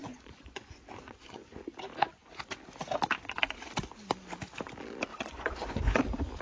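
Horses' hooves clopping and clattering irregularly on loose rocks as the ponies walk over a stony path, with a louder low rumble around six seconds in.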